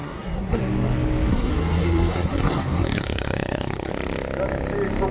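Classic 500 cc racing motorcycles running down the straight and passing at speed, their engine notes rising and falling as they go by.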